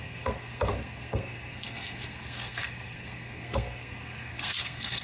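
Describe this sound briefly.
Zucchini chunks dropped by hand into a glass blender jar onto cut carrots: a few scattered soft knocks and thuds. A faint steady low hum runs underneath.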